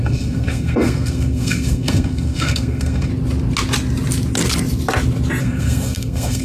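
Trading cards being handled on a table: a few light, separate taps and clicks, the sharpest about half a second in, over a steady low room hum.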